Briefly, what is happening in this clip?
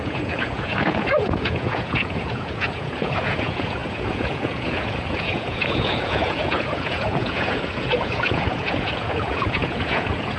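Shallow water running in a small concrete irrigation channel, a steady rush.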